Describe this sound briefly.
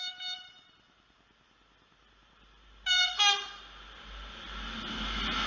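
A locomotive horn sounds two short double blasts.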